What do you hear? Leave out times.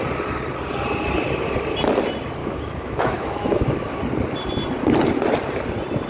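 Fireworks and firecrackers going off.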